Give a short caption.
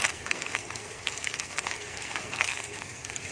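Crinkling and crackling of foil-lined plastic cookie wrappers as they are handled and one is torn open.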